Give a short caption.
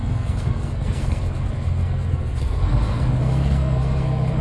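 Midland Red BMMO D9 double-decker bus's diesel engine running under way, heard on board, with its low note shifting in pitch a few times as the bus drives along.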